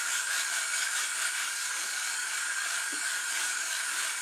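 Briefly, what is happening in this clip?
Tap water running steadily from a faucet into a utility sink and splashing over a wooden cutting board, a constant hiss, as a gloved hand scrubs the board clean.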